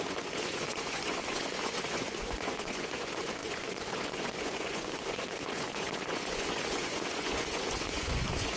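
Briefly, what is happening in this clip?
Steady rain falling on a surface, a dense patter of individual drops over an even hiss.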